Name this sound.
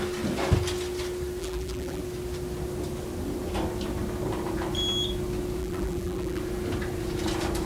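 elevator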